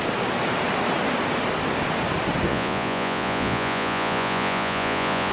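Ocean surf washing and breaking on a beach as a steady, unbroken rush of noise.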